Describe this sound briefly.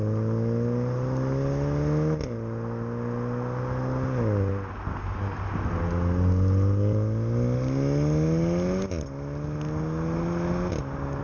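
Mk7.5 VW Golf R's 2.0-litre turbocharged four-cylinder, its exhaust resonator removed, pulling hard through the DSG gearbox and heard from beside the tailpipes. The revs rise again and again, each upshift marked by a sudden drop in pitch, and a short crack comes with some of the shifts. Road and wind hiss sit underneath.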